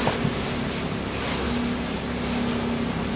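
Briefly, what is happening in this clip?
Pilot boat's engine running steadily as it holds alongside a ship's hull, with water rushing past and wind buffeting the microphone.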